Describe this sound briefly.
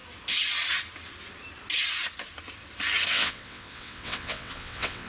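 The blade of a Cold Steel SR1 Lite folding knife cutting.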